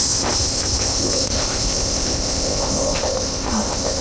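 Cicadas droning in a steady, high-pitched summer chorus, with faint voices murmuring beneath and a couple of soft clicks.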